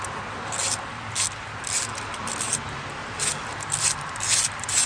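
Hand wrench backing out a stuck, carbon-packed glow plug from the cylinder head of a Ford 7.3 L IDI diesel: a series of short, irregular scraping sounds over a steady low hum.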